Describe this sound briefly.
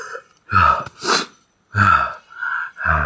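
A man groaning and gasping in about seven short bursts from the heat of a very spicy chili-and-salt green mango mix.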